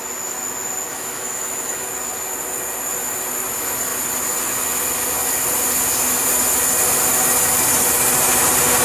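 Class 66 diesel-electric locomotive's two-stroke EMD V12 engine howling as it works hard hauling a loaded ballast train, growing steadily louder as it approaches.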